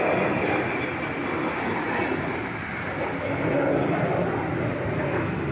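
Jet airliner engine noise: a steady rumble, with a high whine that fades out about half a second in.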